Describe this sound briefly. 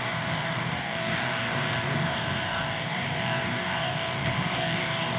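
Electric hair clippers buzzing steadily while cutting hair.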